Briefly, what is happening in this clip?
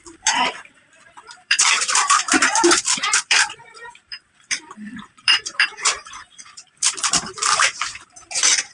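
Crisp pani puri shells being cracked open and filled with spoons from steel bowls: irregular crackles, crunches and light clinks of metal spoons on steel, coming in scattered clusters.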